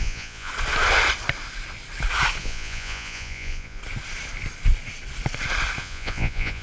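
Skis carving through soft spring snow: three long swishing hisses as the skier turns, over a low rumble, with a sharp knock about five seconds in.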